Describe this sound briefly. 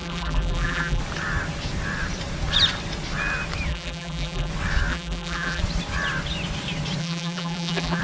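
Wild birds calling.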